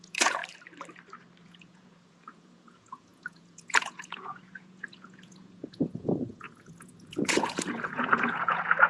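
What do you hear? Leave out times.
Stand-up paddleboard paddle stroking through lake water: splashes, drips and gurgling as the blade dips and pulls.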